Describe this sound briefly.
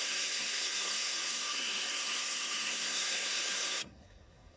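Handheld hair dryer blowing.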